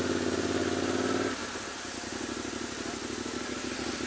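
Motorcycle engine running at low speed, a steady note that drops to a quieter, lower, pulsing note about one and a half seconds in.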